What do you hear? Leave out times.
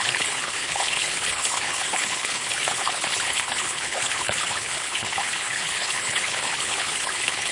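Water running steadily over a waterfall: an even rushing with many small splashes.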